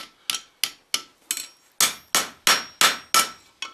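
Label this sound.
hammer and anvil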